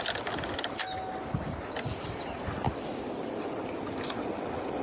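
A few sharp mechanical clicks from a Mamiya 645 medium-format film camera being worked by hand for a long exposure, the loudest about a second in and fainter ones later, over a steady background hiss. A bird gives a brief trill of rapid high notes near the middle.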